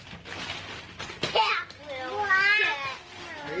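Rustling and scraping of a cardboard toy box and wrapping paper being handled, with a sharp click about one and a half seconds in. A child's high voice follows.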